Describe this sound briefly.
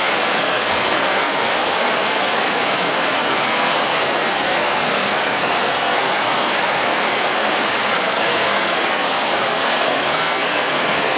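Swollen river in flood rushing through turbulent white-water rapids: a steady, even rush of water.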